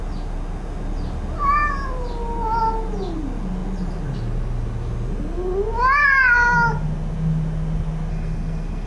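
Domestic cat yowling and growling: a drawn-out yowl about one and a half seconds in that falls into a low growl, then a louder yowl about five and a half seconds in that rises and falls, followed by another low drawn-out growl. A hostile warning between two cats, one hiding in the cat house as the other pushes its face at the doorway.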